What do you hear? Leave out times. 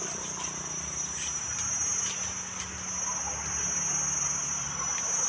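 A steady, high-pitched chorus of insects, crickets or cicadas, that never lets up.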